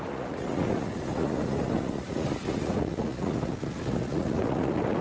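Wind buffeting the microphone, with the motor scooter's engine and tyres running underneath, heard from the back of the moving scooter.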